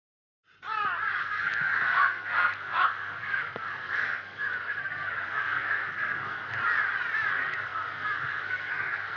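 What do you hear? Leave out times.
A large flock of birds calling all at once: a dense, continuous chatter of many overlapping chirps.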